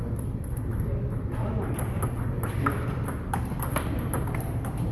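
Table tennis rally: a celluloid-type ball clicking sharply off paddles and the table, the hits coming irregularly about every half second to second, with clicks from other tables mixed in. A steady low hum sits underneath.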